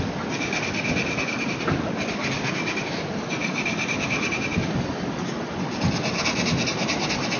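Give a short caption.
A Crayola Colours of the World coloured pencil shading on fairly smooth colouring-book paper.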